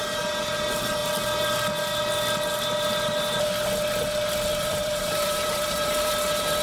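Stainless-steel drum machine running to wash live loaches, its motor giving a steady whine as the loaches churn in the spinning drum, with the hiss and splash of hose water pouring in.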